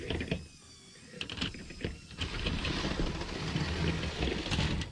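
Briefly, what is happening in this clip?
Motorized LEGO AT-AT's gear-driven walking mechanism whirring and clicking, with a LEGO train's plastic wheels clattering over blue plastic track.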